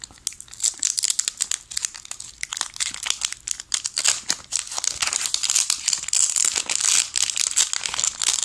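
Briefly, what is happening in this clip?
Foil Pokémon Sun & Moon booster pack wrapper crinkling and being torn open by hand.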